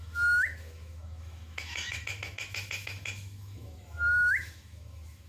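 Two short loud whistles, each holding one note and then sweeping upward, about four seconds apart. Between them comes a quick even run of about ten sharp clicks.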